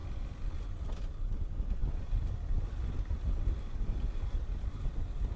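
Wind buffeting the microphone: a heavy, constantly fluctuating low rumble.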